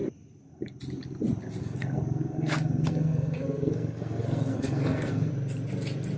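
Puppies chewing and licking pieces of ripe banana: a run of wet smacking and chewing clicks, over a low steady rumble that builds from about a second in.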